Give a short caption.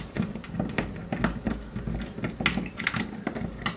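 Paper-clip pick and tension tool working in a window lock's pin-tumbler keyway: irregular light metallic clicks and scrapes as the pins are picked.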